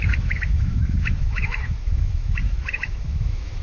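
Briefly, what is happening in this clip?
Common quail calling.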